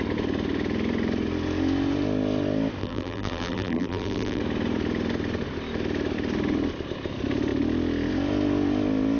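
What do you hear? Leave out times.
KTM 300 XC's two-stroke single-cylinder engine under way on a dirt bike.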